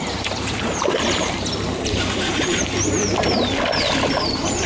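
Pondside ambience: a bird repeats a short falling whistle about once a second over a low steady hum, with a couple of faint knocks.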